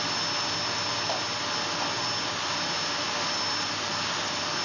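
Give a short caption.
Steady whirring of a running motor, with a constant high-pitched whine over it.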